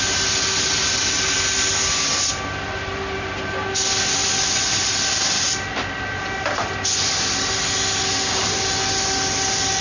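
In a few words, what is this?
spray gun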